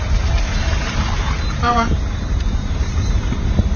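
Steady low rumble of wind and road noise on a phone's microphone while travelling along a road, with a short voice call about halfway through.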